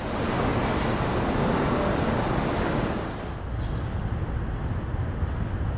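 Steady machinery noise with a low hum underneath. About three seconds in it changes to a duller, lower hum.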